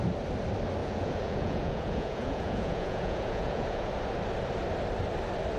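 Inflatable ring raft sliding down an enclosed water slide tube: a steady low rumble of rushing water and the raft moving along the flume.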